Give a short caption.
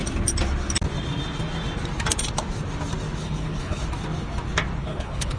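A few sharp metallic clicks and knocks from hand tools on the loader's engine parts, coming at uneven intervals.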